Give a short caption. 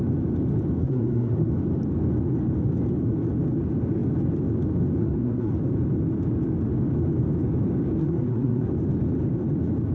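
Steady cabin noise of a Boeing 737-700 climbing out after takeoff: the CFM56 turbofan engines and the rushing airflow make an even, low rumble that does not change.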